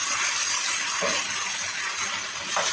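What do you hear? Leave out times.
Chicken sizzling in a hot enamel pan while a wooden spoon stirs it.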